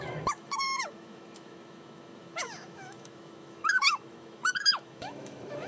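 A cat meowing: about five short, high-pitched mews whose pitch falls or wavers, the loudest two about three and a half and four and a half seconds in.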